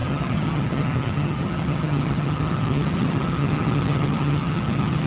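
Steady, loud roar of rushing floodwater at a river weir.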